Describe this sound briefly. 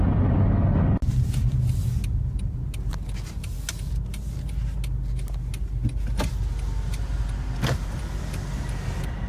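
Steady low rumble of a car idling, heard from inside the car.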